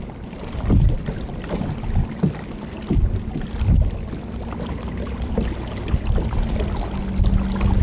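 Wind buffeting the microphone in uneven low gusts over choppy lake water. A faint steady hum comes in over the last few seconds.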